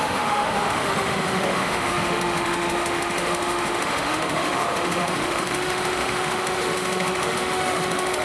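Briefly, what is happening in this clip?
WD motor plough's engine running under load as it pulls its plough through a stubble field.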